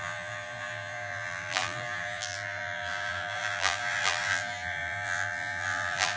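Electric hair clippers buzzing steadily as they cut through beard hair along the jaw, with a few short sharp clicks over the buzz.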